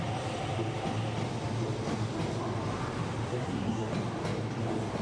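MTR East Rail Line R-Train, an electric multiple unit, pulling out and rolling along the track. A steady rumble of wheels on rails with a low hum.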